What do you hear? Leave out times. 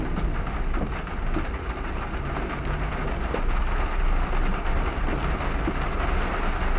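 Heavy rain and tyres on a wet road, heard from inside a moving car: a steady hiss over a low road rumble.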